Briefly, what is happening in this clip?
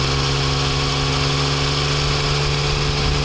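Yamaha Tracer 900's 847 cc inline three-cylinder engine pulling under way on the road.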